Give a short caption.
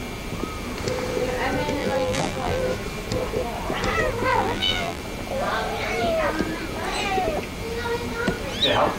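Newborn kittens mewing.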